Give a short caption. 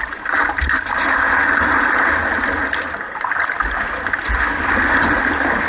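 Choppy surf sloshing and slapping against a surfboard, with frequent short sharp knocks of water hitting the board.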